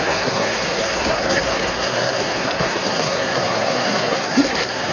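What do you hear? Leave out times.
River water rushing steadily over a shallow rapid.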